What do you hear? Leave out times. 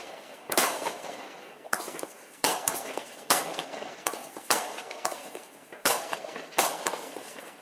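Herlat Patriot launcher fireworks cake (knalpot) firing shot after shot.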